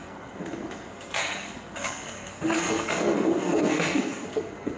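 Parts of a chicken plucker being handled: two sharp clicks, then a couple of seconds of scraping and rattling as the plucker's steel drum and fittings are shifted about.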